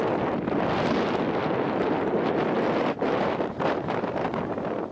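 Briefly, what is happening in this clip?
Wind buffeting the camera microphone outdoors.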